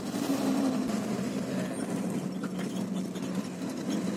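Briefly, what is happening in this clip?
Truck engine and road noise heard from inside the cab, a steady drone while driving.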